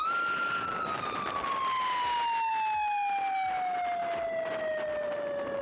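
A siren winds up sharply in pitch in under a second, then slowly winds down over several seconds.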